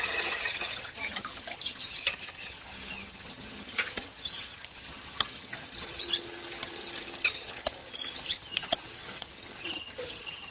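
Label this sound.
water tap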